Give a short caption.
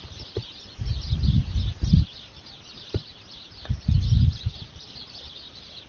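Many small birds chirping continuously in a quick, dense chatter.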